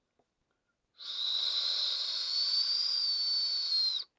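Coris Fue Ramune whistle candy, a hollow ring-shaped candy, blown as a whistle: one high, breathy whistle held for about three seconds, starting about a second in, its pitch rising slightly and dipping just before it cuts off.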